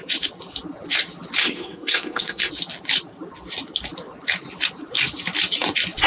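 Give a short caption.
Yellow play dough being kneaded and squeezed by hands, giving a run of irregular sticky crackles and clicks.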